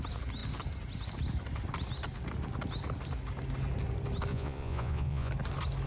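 Cavalier King Charles Spaniel's booted paws tapping and scuffing on a paved path at a walk: irregular light clicks, several a second.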